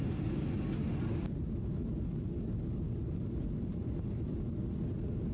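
Jet airliner's engines heard loud and steady from inside the passenger cabin during takeoff, a deep rumble. The higher hiss drops away suddenly about one and a half seconds in.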